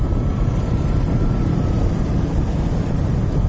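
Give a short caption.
Riding a motorcycle through city traffic.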